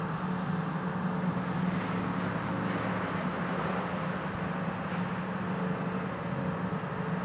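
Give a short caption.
Heavy diesel engine of a large tracked excavator running steadily.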